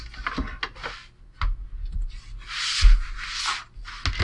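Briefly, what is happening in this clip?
Patterned paper being folded over a chipboard cover and rubbed down with a bone folder: irregular dry scraping and rubbing swishes, with a few sharp knocks on the table.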